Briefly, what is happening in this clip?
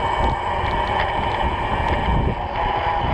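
Riding noise from a camera mounted on a moving Brompton folding bicycle: wind buffeting the microphone and tyre rumble on the asphalt, with a steady hum over it.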